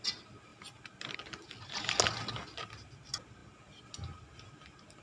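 Thin plastic bag crinkling and wooden sate skewers clicking against a wok, in short scattered bursts, the biggest about one and a half seconds in.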